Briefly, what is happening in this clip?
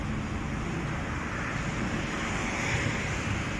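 Steady hiss of city road traffic, with some wind on the microphone.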